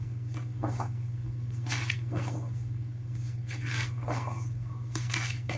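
Pages of a large, heavy book being turned and handled: faint, short paper rustles and scrapes every second or so, over a steady low hum.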